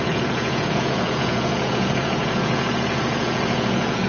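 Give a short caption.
Small red tractor's engine idling steadily, holding an even pitch and level with no revving.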